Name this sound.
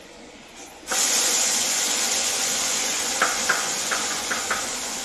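frying sizzle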